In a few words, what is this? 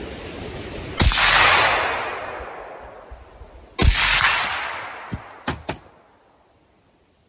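gunshot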